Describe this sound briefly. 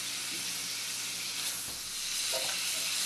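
Ground beef and longaniza sausage sizzling steadily as they fry in a cast-iron skillet.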